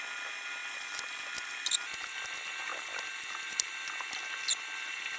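A few light, sharp clicks of wooden go bars and brace pieces being handled on a go-bar deck during a brace glue-up, over a faint steady electrical hum.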